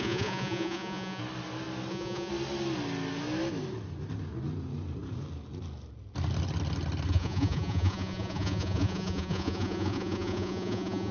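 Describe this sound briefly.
Pickup truck engines revving hard and accelerating down a dirt drag strip, the pitch climbing and dropping through the gears, in several short runs that cut off abruptly.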